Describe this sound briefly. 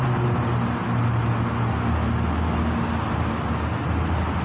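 Steady road traffic noise, with a low engine hum that rises and falls.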